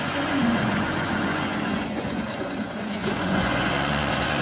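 Eicher tipper truck's diesel engine running at low revs as the truck creeps forward, with a steady low hum coming in during the second half.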